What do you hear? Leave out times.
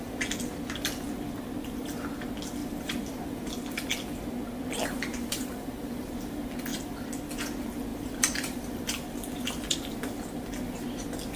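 Two people eating rice by hand: chewing and mouth sounds with scattered small, irregular clicks and smacks. A steady low hum runs underneath.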